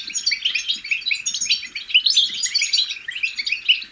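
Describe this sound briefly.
European goldfinch twittering: a dense, unbroken run of quick, high chirps and trills.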